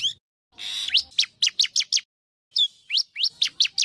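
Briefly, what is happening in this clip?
Common tailorbird calling.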